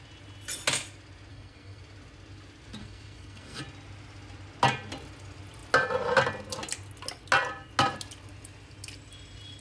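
Metal cooking pots and a spoon clinking and scraping as thick chicken masala is spooned out of one pot onto a layer of rice in another. Several sharp metallic knocks, bunched about halfway through, over a steady low hum.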